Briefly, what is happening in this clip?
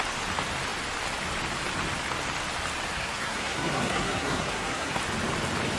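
Thunderstorm: steady rain falling.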